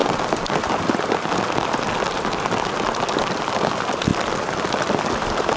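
Hail and rain falling on an inflatable boat and the lake surface: a dense, steady patter of many small hits.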